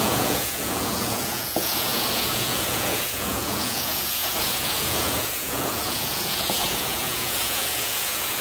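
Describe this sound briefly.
Carpet-cleaning extraction wand hissing steadily as it sprays and sucks water from the carpet, the sound dipping and swelling in a regular rhythm of strokes.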